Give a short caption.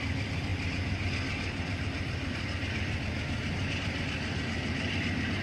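Amtrak GE P42DC diesel locomotive pulling a passenger train away.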